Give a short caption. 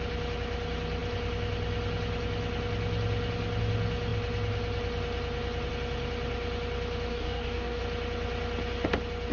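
Moffett truck-mounted forklift's diesel engine idling steadily.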